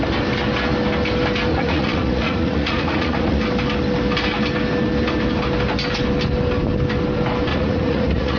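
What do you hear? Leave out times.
Dates washing and drying line running.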